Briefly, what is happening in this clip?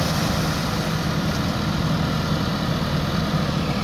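JCB 3DX backhoe loader's diesel engine running, its note rising and falling several times as the loader arm works, with water splashing as the raised front bucket pours out river water.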